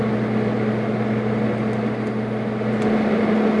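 Lincoln TIG 200 welder running during TIG welding: a steady electrical hum with the welder's cooling fan. About three seconds in, one of the humming tones drops out as the arc starts drifting.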